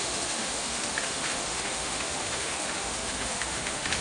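Steady rain mixed with small hail falling on pavement and metal containers: an even hiss with faint scattered ticks.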